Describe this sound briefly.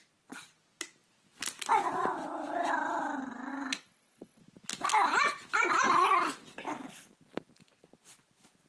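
Brussels Griffon growling and barking in five bouts.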